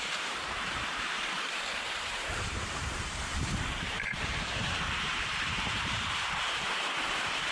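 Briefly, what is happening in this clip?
Wind buffeting the microphone in a steady low rumble, with scattered light clicks and scrapes.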